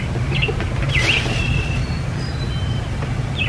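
Small songbirds chirping in short, quick notes, several in a row, over a steady low rumble.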